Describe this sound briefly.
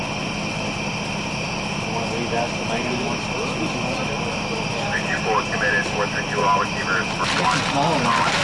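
Police scanner radio: a steady hiss with short, tinny bursts of unclear radio voice traffic.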